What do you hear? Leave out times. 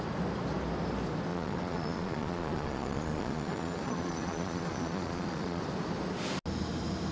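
Steady city street noise with a continuous low rumble.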